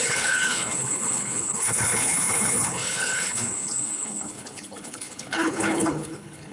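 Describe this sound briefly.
CK0640A mini CNC lathe turning a metal part under a stream of coolant: splashing liquid over the machine's running noise, with a thin high steady whine.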